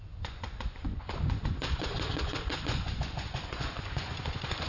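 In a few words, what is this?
paintball marker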